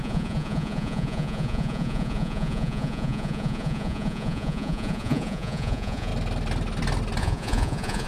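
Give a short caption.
A few clicks and knocks.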